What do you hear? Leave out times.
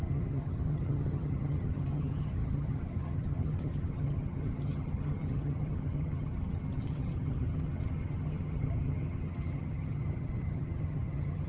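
Cabin running noise of a Hokuriku Shinkansen train at speed: a steady deep rumble with a faint high tone held under it.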